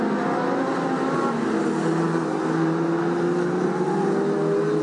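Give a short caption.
A pack of BriSCA F2 stock cars racing, many engines running at once, their pitch rising over and over as cars accelerate out of the bends.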